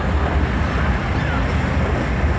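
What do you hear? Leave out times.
Aircraft passing low overhead.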